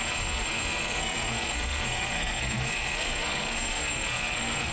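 Steady whooshing fan noise from an open PC under benchmark load: the blower fan of an AMD Radeon R9 290X reference card running hot, together with the water cooler's radiator fan. A faint steady high whine runs throughout.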